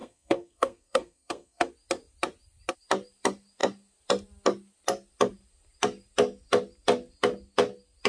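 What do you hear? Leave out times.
Machete chopping hollow bamboo poles.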